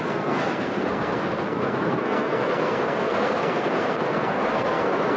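Steady wind buffeting the microphone, a loud even rushing noise with no pauses.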